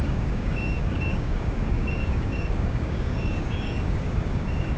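Steady low rumble of wind buffeting an outdoor microphone, with short, high, level tones recurring, mostly in pairs, every second or so.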